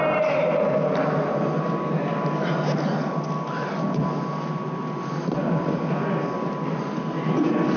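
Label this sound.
cricket ball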